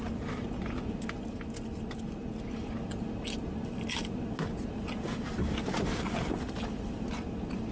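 Close-up mouth sounds of biting into and chewing a slice of Little Caesars thin-crust pizza, with scattered small clicks and a couple of sharper bite sounds around the middle. A steady low hum runs underneath.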